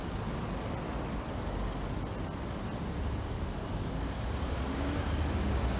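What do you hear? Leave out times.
Road traffic.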